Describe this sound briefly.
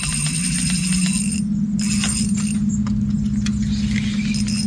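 Spinning reel being wound in short whirring bursts as a hooked fish is played on a light spin rod.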